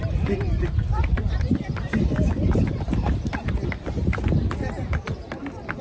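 Hooves of a small pony clip-clopping on a tiled path as it is led at a walk, a run of irregular clicks, with faint voices underneath.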